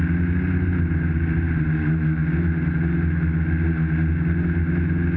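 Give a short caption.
Quadcopter's electric motors and propellers running at close range, heard through the GoPro mounted on the craft: a loud, steady hum of several tones whose pitch wavers slightly as it flies.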